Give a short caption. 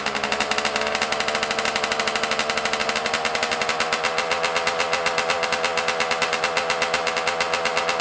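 Yamaha YZ125 single-cylinder two-stroke engine idling cold and running rich while the carburetor's air screw is adjusted.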